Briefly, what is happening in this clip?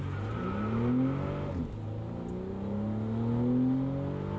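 Mercedes-Benz E 300 S213's 2.0-litre turbocharged four-cylinder under hard acceleration, heard from inside the cabin.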